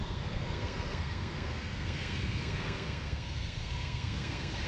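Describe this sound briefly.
Airbus A321neo's Pratt & Whitney PW1100G turbofans at takeoff power as the airliner accelerates down the runway.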